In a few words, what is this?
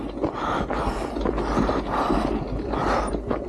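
breathing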